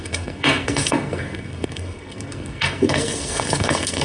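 A spoon stirring thick semolina dosa batter in a stainless steel bowl, with a few sharp clinks against the bowl, then quicker clinking and scraping over the last second or so.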